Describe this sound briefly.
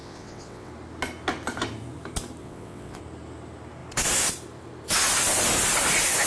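Arc welding on a steel ship's hatch.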